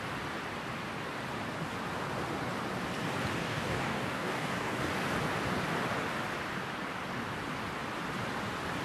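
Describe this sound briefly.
Steady rushing of wind and water as a motorboat runs through choppy, wind-driven waves.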